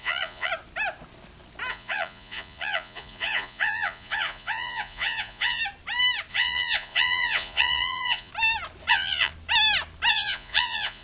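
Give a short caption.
Three-day-old Rat Terrier–Chihuahua cross puppies squeaking and crying as they nurse.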